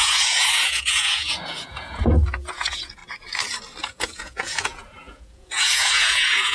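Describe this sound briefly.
Freshly sharpened Spyderco PM2 Tanto blade (M4 steel, 600-grit edge) slicing through lined paper.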